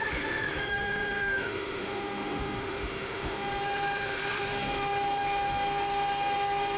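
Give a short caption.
CNC router spindle whining steadily at 24,000 RPM while a 2 mm tapered ball-nose bit carves oak at a slow starting feed rate.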